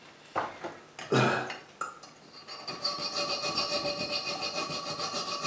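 Small hand file rasping back and forth on a thin aluminium toy-car windscreen clamped in a bench vise, filing out its window openings. A couple of short knocks come first. The filing starts about two and a half seconds in, with a steady ringing tone over the rasp.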